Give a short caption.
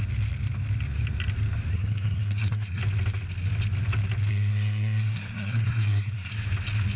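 Suzuki Samurai's four-cylinder engine running at a steady cruise, a constant low drone mixed with road and wind noise, picked up by a camera on the bonnet.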